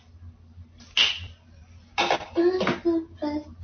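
A single sharp click about a second in, followed by a woman's voice making a few short held notes.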